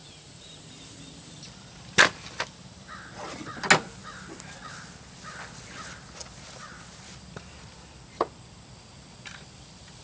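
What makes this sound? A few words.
rooster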